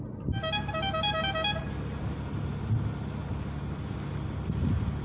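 A quick run of about seven short horn-like notes, stepping up and down in pitch over about a second. It gives way to a steady low hum with wind noise.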